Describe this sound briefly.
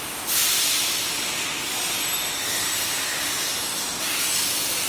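Steady noise of factory machinery running, with several stretches of louder hissing on top.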